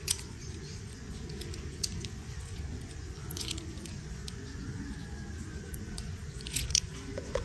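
Light clicks and crinkles from the packaging and parts of a Cardo Packtalk Bold Duo motorcycle intercom set being handled during unboxing, a handful spread out with a small cluster near the end, over a steady low hum.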